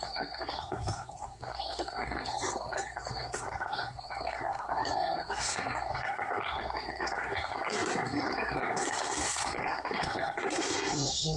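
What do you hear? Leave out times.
Pot of banana-blossom curry bubbling steadily at a simmer, a soft continuous gurgle.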